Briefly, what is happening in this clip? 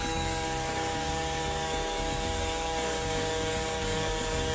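Small engine driving an oil mop skimmer, running steadily at a constant speed.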